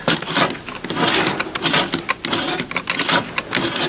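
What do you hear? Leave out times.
Hand-turned Scotch yoke of a homemade air engine: the crank pin sliding in the yoke slot and the piston rod moving in and out, giving irregular clicks, rattles and rubbing of acrylic and metal parts.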